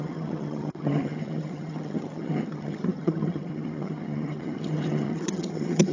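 Wind on the microphone and gently lapping sea water, with a few light clicks and one sharp plastic knock about six seconds in as a white plastic bucket lid is handled.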